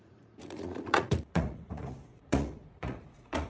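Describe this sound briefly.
Hard plastic food storage containers and lids being handled: a string of sharp clicks, knocks and snaps as containers are set down, lids pressed on and boxes slid into freezer drawers.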